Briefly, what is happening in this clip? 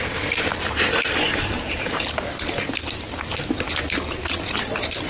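Close-miked eating sounds.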